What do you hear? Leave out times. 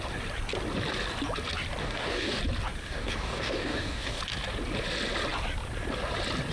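Shallow water sloshing and splashing in irregular strokes around a person wading through a mangrove flat, over a steady low rumble of wind on the microphone.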